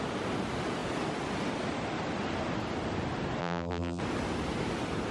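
A waterfall's whitewater cascading over boulders, heard up close as a loud, steady rush of falling water.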